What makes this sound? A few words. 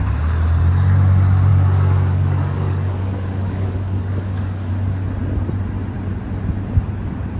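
train horn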